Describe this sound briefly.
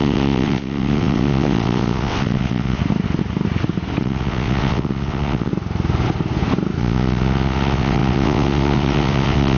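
Honda ATV engines running and revving up and down as the four-wheelers churn through a mud hole, the pitch rising and falling with the throttle.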